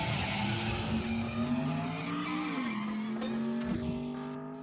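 Sports-car engine running hard with tyre-skid noise as the car speeds away. The engine note drops about two and a half seconds in, and the sound fades as the car recedes.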